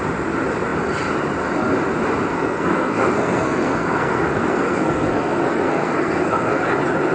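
R62A subway car running at speed through the tunnel, heard from inside the car: a steady loud rumble of wheels on rail with a faint steady whine above it, growing a little louder.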